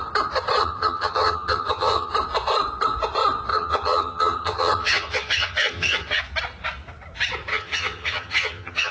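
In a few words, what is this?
chukar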